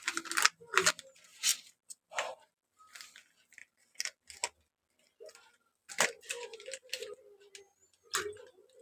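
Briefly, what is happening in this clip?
Plastic packet crinkling as it is handled and opened by hand: a run of irregular crackles and snaps.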